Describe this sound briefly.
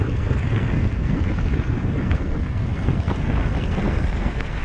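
Wind buffeting the action camera's microphone at riding speed, over the steady rumble and rattle of a mountain bike rolling fast down a gravel trail.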